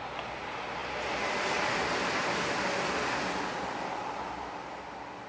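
A surf-like rushing noise that swells over about two seconds, holds, then slowly fades.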